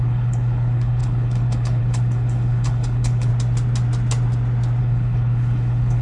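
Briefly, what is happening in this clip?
Steady low hum on the recording throughout.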